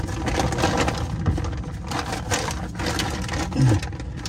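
Plastic bag crinkling and rustling in irregular bursts as a used oil filter and a paper towel are handled in it.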